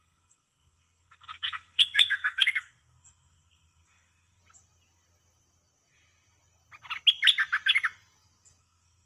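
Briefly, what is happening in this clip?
Stripe-throated bulbul singing close by.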